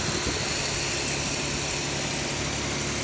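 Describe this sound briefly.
1962 Austin-Healey engine idling steadily, heard up close from inside the engine bay.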